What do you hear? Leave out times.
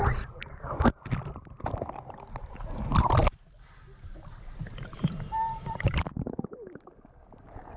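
Pool water gurgling and splashing around a waterproof action camera as it moves between underwater and the surface.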